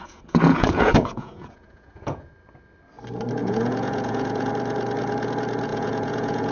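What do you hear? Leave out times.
A few rustles and loud knocks.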